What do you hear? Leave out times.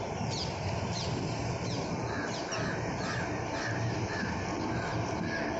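Birds calling over and over, crows cawing among them.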